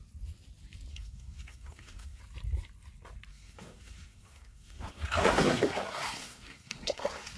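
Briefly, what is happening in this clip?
A horse moving at the edge of a rain puddle.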